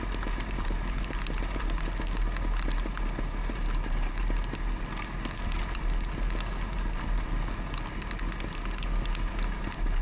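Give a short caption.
Rain and spray crackling on the camera of a trials motorcycle riding down a wet, stony track, as a dense, irregular patter over a steady muffled hiss.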